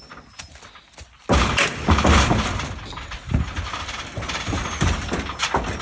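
Shod hooves of a Tennessee Walking Horse mare stepping onto and across the floor of a metal stock trailer as she loads, in irregular knocks and thuds with a light rattle of the trailer. They start about one and a half seconds in.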